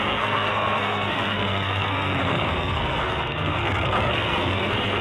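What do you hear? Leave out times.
Autocross race car's engine heard from inside its own cabin, running hard under load. The engine note wavers up and down a little over a steady, dense noise.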